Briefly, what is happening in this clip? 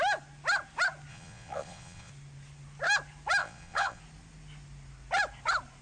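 A small dog barking in quick clusters of two or three, about ten sharp yaps in all, each rising and falling in pitch, while it stands in the water looking at a ball floating out of reach.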